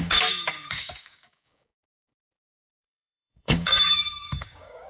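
Cedar arrows shot from a traditional bow hitting steel pistol targets: two sharp metallic clangs, each ringing briefly, about three and a half seconds apart.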